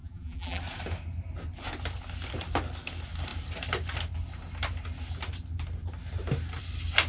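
Plastic packaging rustling and crinkling, with scattered small clicks and knocks, as a plastic-bagged built-up balsa wing half is handled and lifted out of a cardboard box. A steady low hum runs underneath.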